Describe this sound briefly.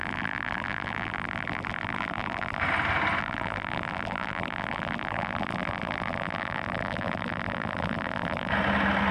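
Massey Ferguson 1035 tractor's three-cylinder diesel engine running steadily as it pulls a land leveler through loose soil.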